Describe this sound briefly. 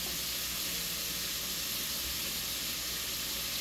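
Steak sizzling in a hot cast-iron skillet.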